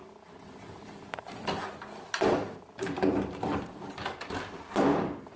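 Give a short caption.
Wooden jig parts being handled, set down and slid on a wooden board: a string of irregular wooden knocks and scrapes.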